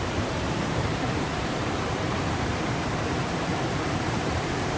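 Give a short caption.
Rushing water of a rocky rainforest stream tumbling over boulders and small cascades: a steady, unbroken rush.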